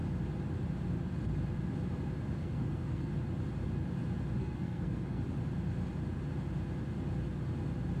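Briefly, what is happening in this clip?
Steady low rumble and hum of a ship's running machinery, with faint constant tones above it.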